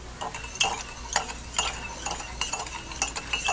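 Metal spoon stirring baking soda and water in a ceramic mug, clinking faintly against the sides about two to three times a second.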